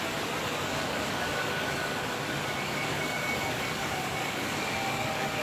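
Water from a bowl-shaped water slide pouring down in a sheet and splashing into the pool below: a steady, unbroken rush.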